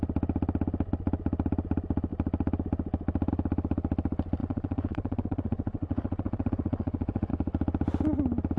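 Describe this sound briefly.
Pitster Pro 190 pit bike's single-cylinder four-stroke engine running under throttle while riding off-road.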